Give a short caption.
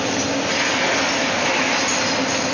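Poultry slaughter line machinery running, a steady mechanical rumble and clatter.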